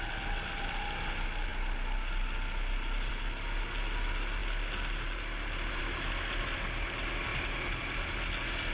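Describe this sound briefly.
Go-kart engine running at speed, its pitch rising and falling as the kart speeds up and slows for corners, heard from the driver's seat with a low rumble of wind on the microphone.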